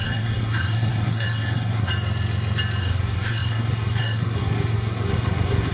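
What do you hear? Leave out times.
A lashup of Canadian Pacific GE diesel locomotives (ES44AC and AC4400CW) passes at close range with a steady low engine drone.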